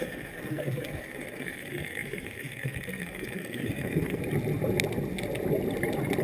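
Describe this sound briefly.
Underwater noise heard through a GoPro Hero2 dive housing: a steady, muffled gurgling rush of water, with a few faint sharp clicks.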